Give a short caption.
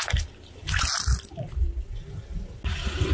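Car tyre rolling over and crushing small rubber and plastic objects.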